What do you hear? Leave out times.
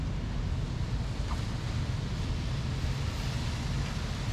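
Steady rumble of road traffic in the rain.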